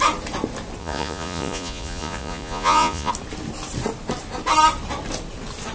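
A chicken clucking faintly: a few short clucks, a quick pair at the start, another pair about halfway, and one more near the end.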